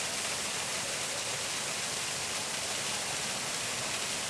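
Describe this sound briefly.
A small waterfall cascading over boulders into a rock pool, a steady, even rush of water.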